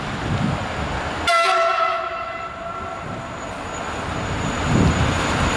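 Siemens Vectron electric locomotive's horn gives one long blast, starting suddenly about a second in and dying away about two seconds later. This is the Rp1 'attention' warning signal. Wind rumbles on the microphone, and the noise of the approaching freight train grows near the end.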